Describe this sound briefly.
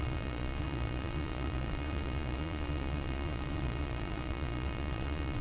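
A steady electrical hum and hiss with several constant tones, unchanging throughout.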